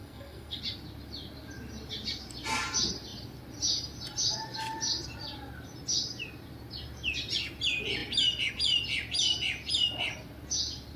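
Small birds chirping: many short, high chirps with quick downward sweeps, coming thicker and louder in the second half.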